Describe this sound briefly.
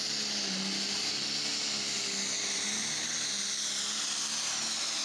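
Pro stock pulling tractor's turbocharged diesel engine revving up and running flat out as it drags the weight-transfer sled down the track.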